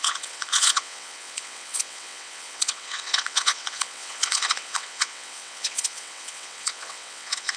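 Cartridges being pressed one at a time into the five-round detachable magazine of a CZ 527 .223 Remington bolt-action carbine: small, sharp metallic clicks at irregular intervals, in short clusters.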